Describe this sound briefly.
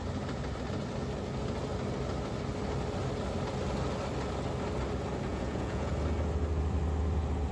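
Kubota ER470 combine harvester's diesel engine and threshing machinery running steadily as it cuts rice, growing louder as it draws near.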